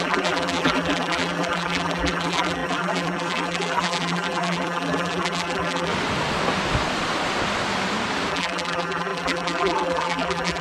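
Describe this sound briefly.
Rushing water, a steady even hiss that holds without letup, with a few faint ticks over it.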